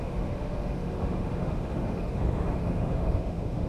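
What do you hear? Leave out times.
Yamaha R3's parallel-twin engine running as the bike is ridden.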